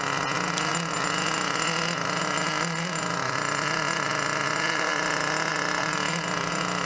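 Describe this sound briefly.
Thunder Tiger TS4n nitro RC car's small glow engine idling close by, a steady buzzing note that wavers slightly in pitch.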